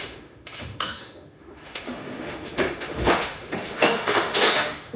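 Kitchen utensils knocking and scraping against a stainless steel mixing bowl. There are a couple of sharp clinks with a short metallic ring about a second apart, then a busier run of clinks and scrapes around three to five seconds in.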